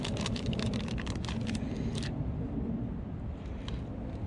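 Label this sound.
tackle box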